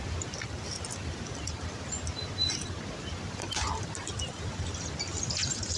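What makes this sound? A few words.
bird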